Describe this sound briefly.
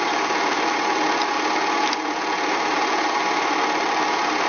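8mm film projector running steadily: a constant mechanical whir and clatter from its motor and film drive, with a few faint ticks.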